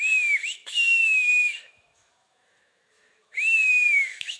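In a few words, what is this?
parakeet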